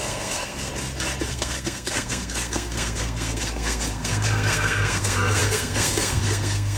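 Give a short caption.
Boar-bristle shaving brush working shaving-soap lather onto a stubbled face: faint, continuous bristly rubbing.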